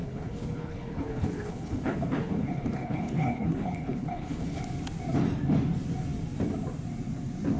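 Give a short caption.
Tobu 8000 series electric train running, heard from on board: a steady low hum with motor whine tones that shift in pitch, and a few knocks from the running gear.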